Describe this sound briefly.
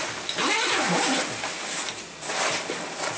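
Backpack zipper being pulled open around the main compartment in several separate pulls, each a short rasping zip.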